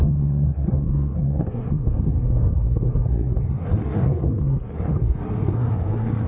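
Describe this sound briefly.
Motor scooter engine running during a ride.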